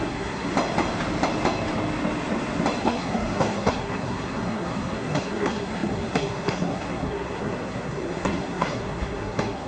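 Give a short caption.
Nishitetsu 8000 series electric train approaching and passing, its wheels clacking in a rhythm over the rail joints.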